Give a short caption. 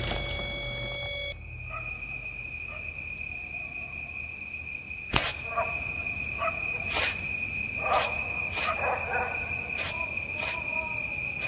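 Crickets chirring steadily in a night ambience.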